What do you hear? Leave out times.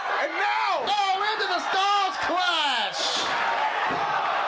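Excited shouting of oh-like cries from the wrestling commentary and crowd, with several sharp thuds of bodies slamming onto the ring canvas as a piledriver and a Styles Clash are landed.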